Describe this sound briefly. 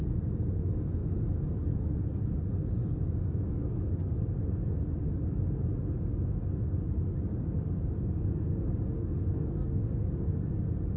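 Steady cabin noise inside an Airbus A321 on its approach to landing: a low, even rumble of airflow and its IAE V2500 turbofan engines, with a faint steady hum above it.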